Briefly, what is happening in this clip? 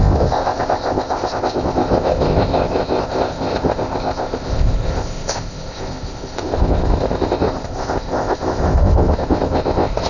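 Compressed air from a blow gun rushing through a pleated scooter air filter element, blowing the dust out from the back. It is a continuous rushing that swells and dips as the nozzle is moved over the filter.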